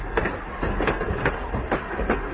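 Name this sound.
steam train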